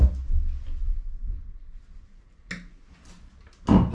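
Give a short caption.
Hand tools working thin bell wire: irregular sharp snips and clicks from wire cutters and a crimper pressing spade connectors onto the wire, with rustling of the cable between them.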